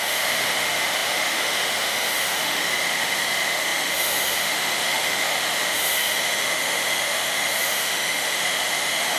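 Steady hiss of falling rain, fading in at the start and fading out near the end.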